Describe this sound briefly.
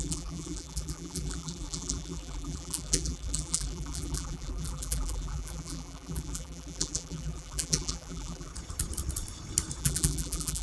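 Computer keyboard keys pressed in short, irregular taps, used to step through and adjust an on-screen flight-controller menu.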